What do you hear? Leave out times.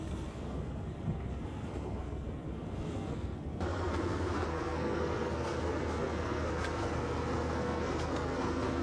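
Wind on the microphone and water on the lagoon.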